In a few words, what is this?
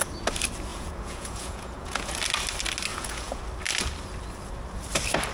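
chainsaw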